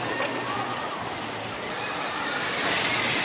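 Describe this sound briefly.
Pepsi Max Big One steel roller coaster train running along its track.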